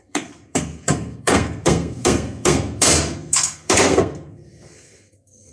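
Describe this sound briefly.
A hammer striking a steel gear-shift lever shaft and its fittings on a steel workbench. It gives one knock.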